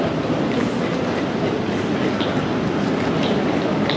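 Steady background noise of an airport terminal: an even low rumble and hiss with a few faint ticks.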